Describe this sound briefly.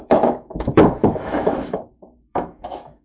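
Thunks and knocks of things being moved about in a kitchen cabinet.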